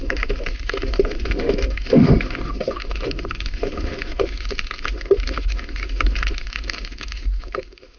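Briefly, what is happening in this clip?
Muffled underwater water noise and gurgling picked up by a camera in its waterproof housing, with a low rumble and scattered clicks and knocks.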